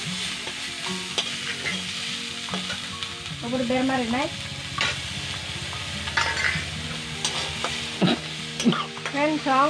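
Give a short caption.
Green chilli paste and fish frying in a metal wok, with a steady oil sizzle. A metal spatula stirs and scrapes through it, knocking against the pan in sharp, irregular clicks.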